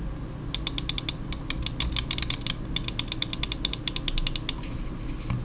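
Computer mouse scroll wheel being rolled: a quick, uneven run of small notched clicks that starts about half a second in and lasts about four seconds.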